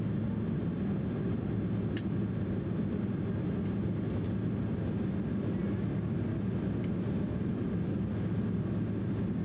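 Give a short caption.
Cabin noise of a Boeing 767-300 airliner taxiing: a steady low rumble of the engines at idle and the airframe rolling, with a faint steady high whine and a few faint clicks.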